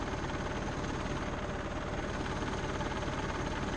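Mazda T4000 truck engine running at idle with a steady, even pulsing, heard close to its crankcase breather pipe, which is pushing out heavy blow-by. The owner takes this as a sign that the engine is getting pretty worn out.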